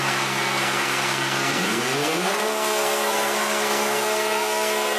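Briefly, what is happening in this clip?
A 2020 Can-Am Maverick X3 Turbo's engine runs on a chassis dyno. It idles.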